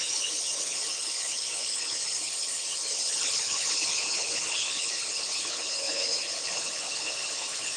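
Axminster Trade AT406SS scroll saw running and cutting through a wooden panel about 10 mm thick: a steady buzzing rasp from the reciprocating blade with a thin, steady whine over it.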